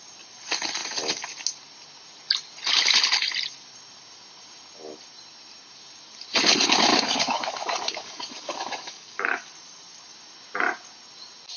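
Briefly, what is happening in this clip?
Woodpigeons at the water's edge.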